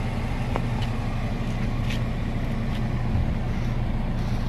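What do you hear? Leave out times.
A 2007 Toyota Corolla's 1.8-litre four-cylinder engine idling with a steady low hum.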